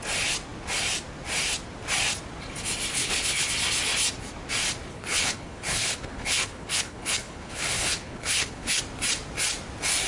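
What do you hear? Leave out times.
Sandpaper rubbed by hand back and forth over a cast resin figure part, taking down a mold line.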